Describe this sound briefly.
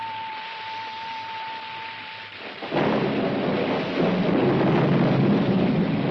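A bell-like ringing tone fades away.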